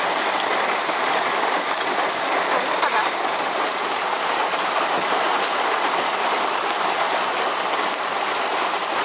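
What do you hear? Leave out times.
Heavy downpour, a cloudburst, pelting steadily on a gravel road and grass: a dense, even hiss of rain that never lets up.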